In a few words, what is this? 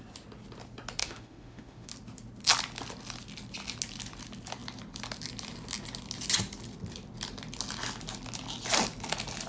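foil wrapper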